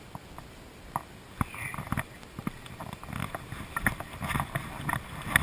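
Irregular soft thumps and rustling from a moving body-worn camera, with light wind on the microphone; the thumps come more often in the second half.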